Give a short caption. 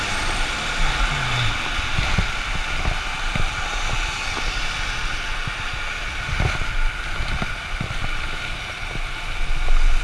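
Steady wind rumble on the microphone of a camera riding on a moving bicycle, with city road traffic beneath it.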